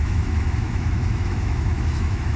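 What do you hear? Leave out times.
Hitachi 8FA-36C diesel-electric locomotive's engine running with a steady low rumble.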